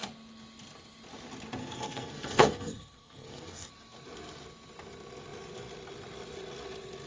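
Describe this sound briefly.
Traxxas TRX-4 RC crawler, running on a 3S battery, driving slowly over rock and wooden boards: its electric motor and geartrain whine while its tyres and chassis knock and clatter on the wood.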